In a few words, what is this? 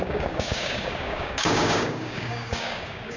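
machine gun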